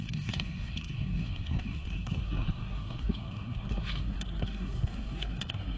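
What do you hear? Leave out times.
Underwater sound of a 4-inch Keene gold dredge working bedrock cracks with its water-blaster attachment: a steady low rumble, peppered with many sharp clicks and knocks of gravel and stones knocking against rock and the suction nozzle.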